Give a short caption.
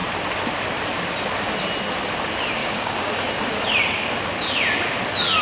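Forest ambience.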